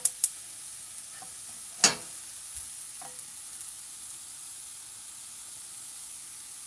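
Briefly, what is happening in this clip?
Amanita villosa mushroom pieces dry-frying in a nonstick pan with a steady, light sizzle.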